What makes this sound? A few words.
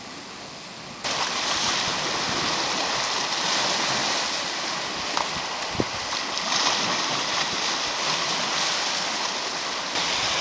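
sea waves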